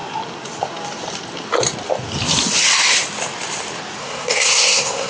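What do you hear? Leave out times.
Macaque drinking from a pond, slurping at the water's surface: a few soft clicks.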